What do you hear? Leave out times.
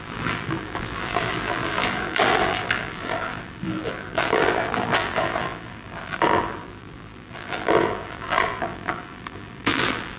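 Rolled paper tube knocking and scraping on a tile floor as a kitten bats and wrestles it: about six sharp knocks with rustling scuffles between them.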